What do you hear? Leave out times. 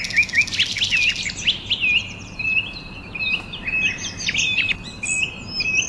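Many birds chirping and calling at once: a busy chorus of quick high chirps, whistled sweeps and rapid trills that overlap and keep going.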